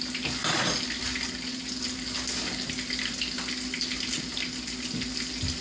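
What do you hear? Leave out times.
Coconut-crusted fish fillets sizzling steadily in hot oil in a frying pan, over a steady low hum. Scattered sharp knocks of a knife and utensils on a cutting board break in now and then.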